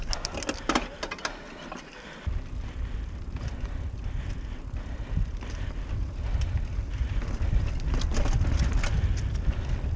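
Trek Marlin 6 hardtail mountain bike riding over a dirt singletrack: a low rumble of tyres and air over the handlebar-mounted camera, with scattered clicks and rattles from the bike over bumps. The low rumble thins out around one and a half seconds in, then comes back.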